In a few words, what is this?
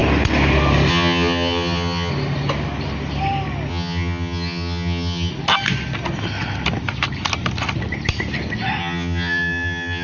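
air rifle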